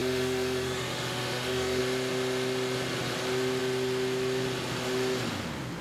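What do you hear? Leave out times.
Kawasaki Zephyr 1100's air-cooled inline-four running through an M-TEC Chukyo short-pipe exhaust.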